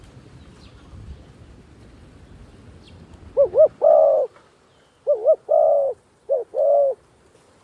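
Spotted dove cooing: three phrases beginning about three and a half seconds in, each two short coos followed by a longer one.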